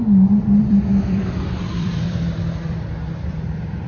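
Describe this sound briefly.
A motor vehicle going by.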